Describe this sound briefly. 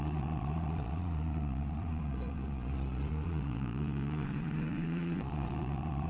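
Soviet-built off-road vehicle's engine pulling under load.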